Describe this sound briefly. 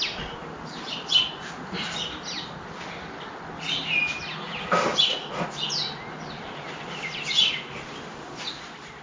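Birds chirping outdoors: many short, faint calls scattered throughout, over a faint low steady hum.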